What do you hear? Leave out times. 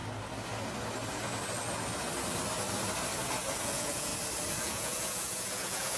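City street traffic.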